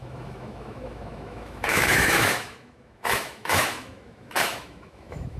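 Cordless impact wrench hammering on the centre nut of a scooter clutch: one long burst of well under a second, then three short bursts in quick succession.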